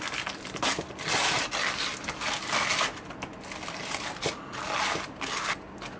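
Aluminium foil crinkling and crackling in irregular bursts as hands pull it open, dying down near the end.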